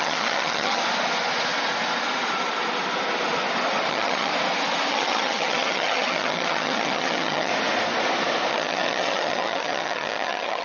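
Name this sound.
diesel train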